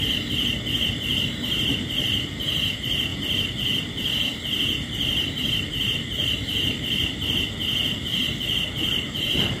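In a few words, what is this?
cricket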